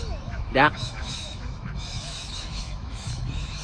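Parrots calling over and over in the trees, faint, short, high squawks.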